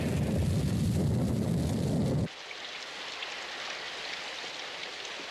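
A loud rumble with a heavy low end cuts off abruptly about two seconds in, leaving a steady hiss of rain.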